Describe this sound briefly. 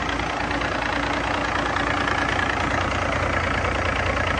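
A 2006 Cummins ISX 15-litre inline-six diesel engine idling steadily on a run stand.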